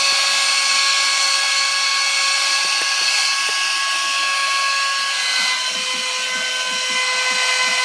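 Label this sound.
vacuum cleaner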